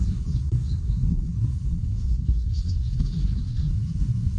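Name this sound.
birds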